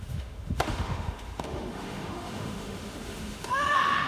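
Tennis racket striking the ball: a sharp pop of the serve about a second in, and a fainter hit of the return just under a second later, over low crowd murmur.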